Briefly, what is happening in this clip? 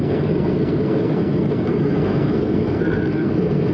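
Steady low rushing cabin noise of an Airbus A220-300 in flight, heard from a window seat: the airflow over the fuselage and the hum of its Pratt & Whitney PW1500G geared turbofan engines, unchanging in level.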